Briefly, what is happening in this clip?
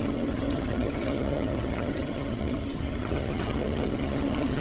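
Electric mountain bike ridden along a trail.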